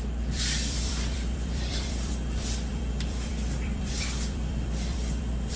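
Soft, irregular swishes of hands kneading sourdough dough against a flour-dusted wooden counter, over a steady low hum.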